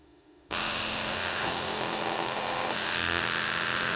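Vulcain Cricket mechanical alarm wristwatch going off: a steady buzz that starts abruptly under a second in and keeps going, made by the alarm hammer vibrating rapidly against a thin membrane in the caseback.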